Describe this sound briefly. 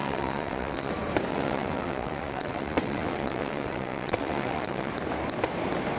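Fireworks going off: scattered sharp bangs and cracks, about a dozen irregularly spaced, over steady crowd noise.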